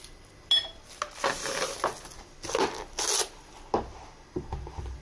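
Plastic cling film pulled from its box and torn off, crinkling and rustling, with a few sharp clicks and soft knocks as the box and film are handled.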